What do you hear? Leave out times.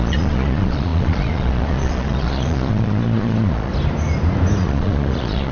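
Outdoor ambience of birds chirping now and then over a steady low rumble with held low tones that rise and fall.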